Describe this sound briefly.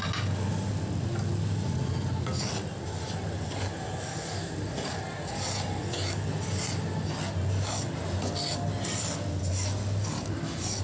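Spatula stirring and scraping dry semolina (rava) across a pan as it is dry-roasted: a continuous run of irregular gritty rasping strokes.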